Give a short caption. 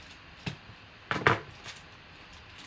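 Sports cards in hard plastic cases handled and set down on a table: a few clacks and taps.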